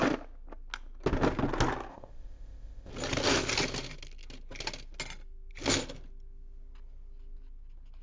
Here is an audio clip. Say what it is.
Sound effects > Other mechanisms, engines, machines
shop foley-011
bam, oneshot